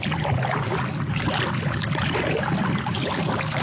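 Kayak paddle blades dipping into calm river water beside an inflatable packraft, with splashing and dripping in quick, irregular bursts.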